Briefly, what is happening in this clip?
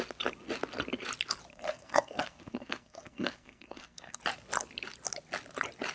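Close-miked eating mouth sounds: a person chewing crunchy cereal treat bars, a dense run of crisp crunches and chewing.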